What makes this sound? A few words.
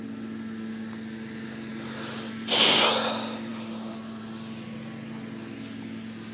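hum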